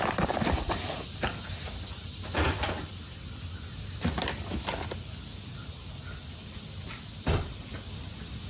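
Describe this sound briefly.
Grocery packaging and plastic bags rustling as items are handled on a countertop, with a few sharp knocks as things are set down.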